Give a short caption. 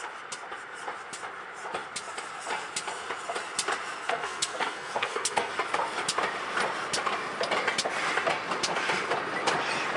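Steam-hauled goods train of short wagons rolling past, wheels clicking rhythmically over the rail joints.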